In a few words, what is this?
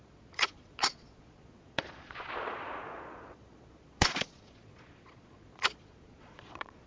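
rifle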